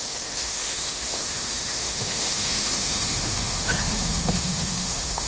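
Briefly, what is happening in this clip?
Flour-coated chicken pieces deep-frying in hot oil in a pot.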